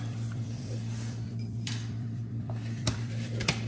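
Room tone with a steady low hum, and two brief clicks about three seconds in and shortly before the end.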